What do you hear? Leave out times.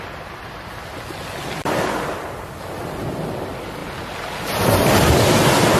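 Small waves washing up a beach of round black pebbles (mongdol), each surge rolling the pebbles with a rattling hiss as the water runs up and draws back.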